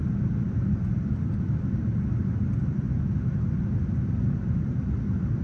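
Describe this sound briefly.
Steady low rumble of jet engines and rushing air heard inside an airliner cabin during the climb after takeoff.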